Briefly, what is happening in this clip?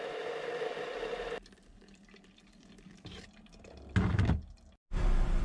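Low road rumble of a pickup truck driving, heard from inside the cab.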